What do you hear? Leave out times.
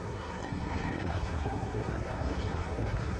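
Cessna 152's four-cylinder piston engine and propeller climbing out after a touch-and-go.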